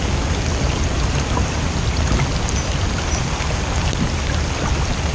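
Steady wash of wind and water noise on open water, with a low rumble underneath and one sharp click about four seconds in.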